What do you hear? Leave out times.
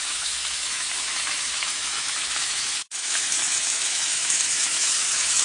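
Lamb pieces sizzling as they sear in hot olive oil in a tajine base.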